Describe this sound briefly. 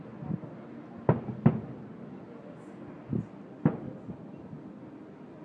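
Aerial fireworks shells bursting: irregular sharp bangs, about ten in all, some in quick pairs, each with a short ringing tail.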